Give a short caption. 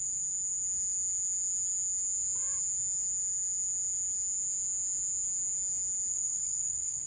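Steady, high-pitched chorus of night crickets shrilling without a break.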